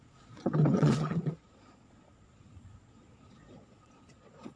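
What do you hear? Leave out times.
Rustling, scraping and knocking as a wire-mesh fish trap is handled and closed up inside a small boat.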